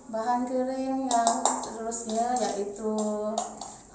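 A woman's voice with long, drawn-out held pitches, like singing, with a couple of light clicks about one and a half seconds in.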